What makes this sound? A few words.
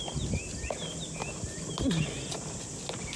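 footsteps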